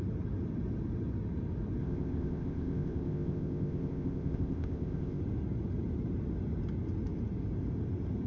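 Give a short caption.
Boeing 737-800 cabin noise, heard from a window seat over the wing: the CFM56 jet engines and rushing airflow make a steady, loud low rumble while the airliner is airborne on its approach pattern before landing.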